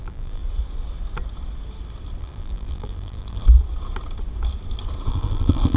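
Dirt bike rolling over rough grass with its engine not clearly running: scattered knocks and rattles from the bike, and one heavy thump about three and a half seconds in. Near the end comes a quick run of low pulses.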